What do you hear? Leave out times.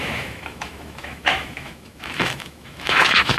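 Handling noise: scattered light clicks and short rustles.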